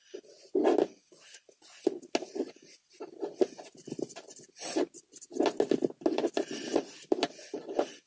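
Cloth rag rubbing wood stain into a wooden hammer handle: irregular, quiet rubbing and rustling strokes, busier in the second half, with a few light knocks.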